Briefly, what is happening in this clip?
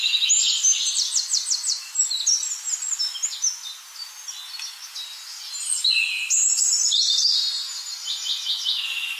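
Birds singing.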